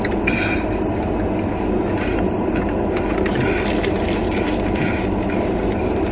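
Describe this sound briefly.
Steady hum and hiss inside a car cabin, with faint mouth clicks from chewing curly fries and a sandwich.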